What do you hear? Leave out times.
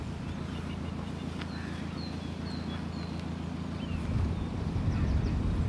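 Narrowboat's diesel engine running at idle.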